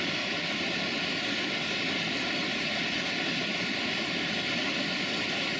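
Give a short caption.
Waterfall.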